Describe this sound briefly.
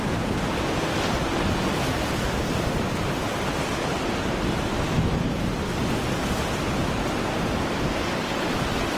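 Wind blowing on the microphone over choppy surf and breaking waves, a steady rushing noise.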